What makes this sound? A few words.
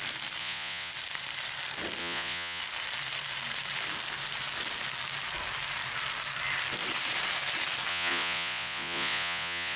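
frying food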